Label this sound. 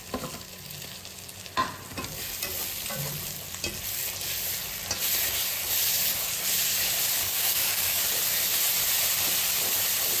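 frying food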